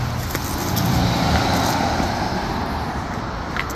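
Road traffic noise on a city street: motor vehicles running, rising slightly around a second in and then steady.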